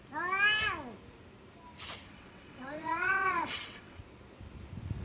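Two domestic cats in a fighting standoff, caterwauling: two long drawn-out yowls that rise and fall in pitch, each about a second long, with a third starting near the end. Short sharp hisses come between and at the tail of the yowls.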